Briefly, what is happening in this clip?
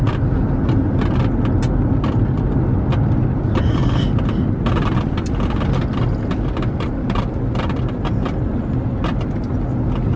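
Steady low rumble of a car heard from inside its cabin.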